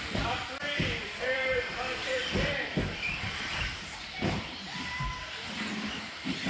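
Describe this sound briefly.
1/10-scale electric 2WD RC buggies with 17.5-turn brushless motors racing on an indoor carpet track: a steady whine and tyre hiss, with several sharp knocks from the cars landing and hitting things. Voices of other drivers in the hall come and go over it.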